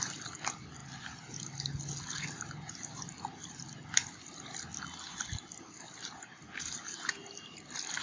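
Hand kneading raw mutton pieces in a wet yogurt-and-spice marinade in a plastic bowl: irregular squelches and small wet clicks.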